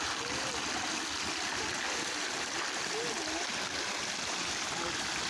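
Steady rush of water flowing through a small irrigation ditch.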